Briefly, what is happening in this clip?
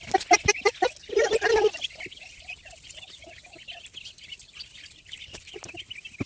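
A brood of ducklings peeping continuously and high-pitched while they forage, with a few sharp clicks.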